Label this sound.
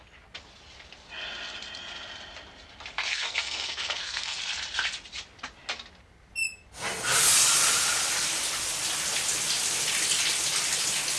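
shower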